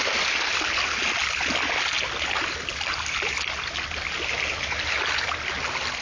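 Sea water splashing and washing, irregular splashes over a steady hiss and a constant low rumble.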